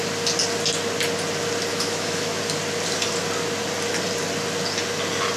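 A steady hum with a faint constant tone, with a few faint soft clicks and squishes from hands working a sausage casing as it fills from a stuffer.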